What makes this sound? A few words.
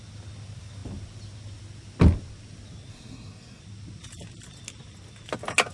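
car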